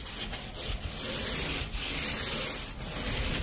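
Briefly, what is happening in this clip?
Small paint roller rolling wet paint over a cabinet door, a sticky swishing hiss with each back-and-forth stroke.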